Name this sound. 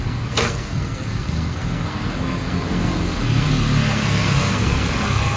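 background noise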